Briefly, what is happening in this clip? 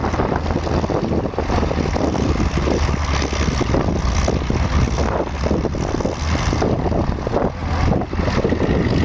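Vintage crawler tractor engine running steadily while the tractor works dirt, pulling a towed earth scraper and pushing soil with its dozer blade.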